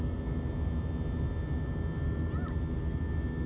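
Airbus A320 jet engines and airflow heard inside the cabin in flight: a steady loud rush over a deep rumble, with several steady whining tones above it.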